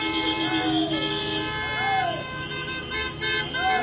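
Many car horns honking at once in long, overlapping blasts of different pitches from a slow line of passing cars.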